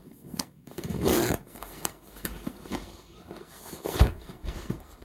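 Zipper on a fabric drone shoulder bag being pulled open in a series of short strokes, the longest about a second in, with a sharp knock about four seconds in.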